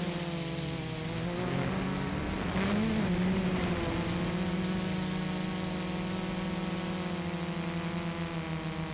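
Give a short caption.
Electric motors and propellers of an Armattan REV2 Tilt FPV multirotor, whining steadily as heard from its onboard camera.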